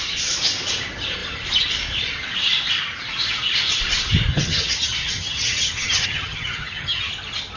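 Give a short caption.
A flock of English budgerigars chattering and squawking, a dense unbroken mix of short chirps and warbling calls.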